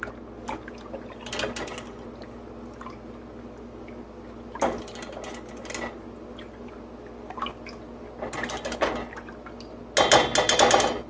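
A utensil stirring coconut milk in a metal saucepan, clinking and scraping against the pan in short spells, with a quick run of clicks near the end, over a faint steady hum.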